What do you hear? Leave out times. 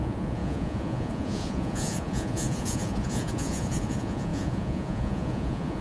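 Pen scratching on paper in quick clusters of short strokes with pauses between them: separate little marks drawn one after another, the pen lifted between each.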